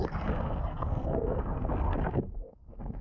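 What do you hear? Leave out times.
River water rushing and gurgling over stones, heard muffled with the camera's microphone held underwater.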